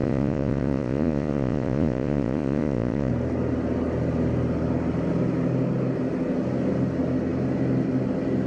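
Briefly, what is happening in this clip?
Kubota G6200H diesel garden tractor running steadily under load, with its mower deck cutting tall grass.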